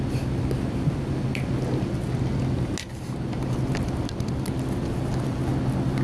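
A cat sucking on one of its front toes while grooming, making wet sucking sounds and sharp little pops as the toe slips out of its mouth. The pops come a few times, the loudest about two and a half seconds in, over a faint steady low hum.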